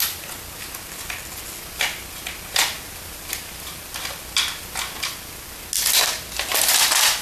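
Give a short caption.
Scattered clicks and scrapes of a screwdriver backing screws out of a plastic toy keyboard's back panel, with the plastic case being handled.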